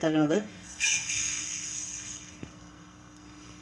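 Granulated sugar poured from a plastic measuring cup into a dark pan: a sudden hiss of grains landing about a second in that fades away over the next two seconds.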